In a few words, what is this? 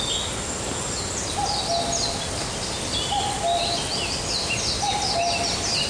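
birds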